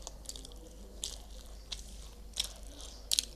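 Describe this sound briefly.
A person chewing and eating chicken momos, with many short sharp mouth clicks and smacks throughout.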